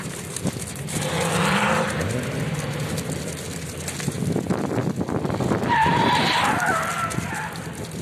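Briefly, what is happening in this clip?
A car engine revving hard, its pitch rising.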